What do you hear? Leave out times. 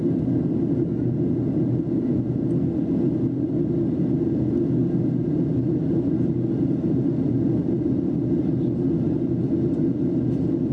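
Steady, loud cabin roar of a Boeing 737's CFM56-7B jet engines in the climb after takeoff, heard from a window seat by the wing inside the cabin. A low, even rush with a faint steady whine above it.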